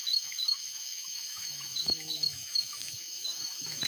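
Night insects calling steadily: several high, unbroken trills with one short chirp repeating about three times a second over them.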